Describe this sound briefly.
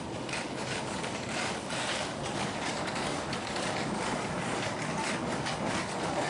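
Vintage streetcar, car 23 built in 1906 by the John Stephenson Company, running along its track, heard from inside the wooden car: a steady rumble of wheels on rails with constant clicking and rattling.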